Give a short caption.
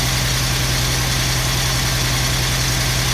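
1939 Graham's six-cylinder engine idling steadily under the open hood, running after its ignition starter switch was repaired.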